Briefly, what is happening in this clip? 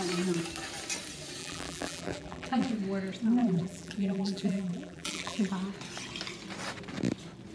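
A spoon stirring orecchiette pasta in a stainless steel sauté pan on the heat.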